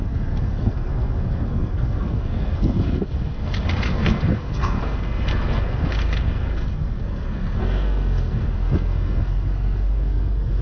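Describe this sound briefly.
Steady low rumble of wind on the microphone.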